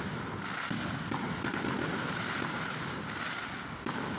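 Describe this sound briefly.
Fireworks going off.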